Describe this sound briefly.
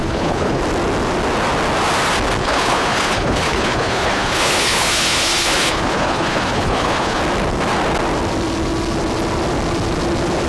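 FPV racing quadcopter's electric motors and propellers whining in flight, recorded on the onboard camera with wind noise on its microphone.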